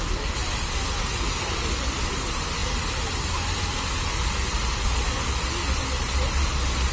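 Park fountain's water jets spraying and falling into the basin: a steady hiss of water, with a low rumble underneath.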